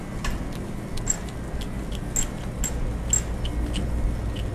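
Steady low hum of a store's freezer aisle, with scattered clicks and knocks from walking and handling, and a few short high chirps.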